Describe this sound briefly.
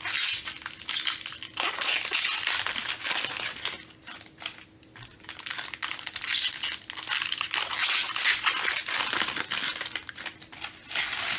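Foil wrappers of Panini Prizm baseball card packs being torn open and crinkled by hand, one pack after another.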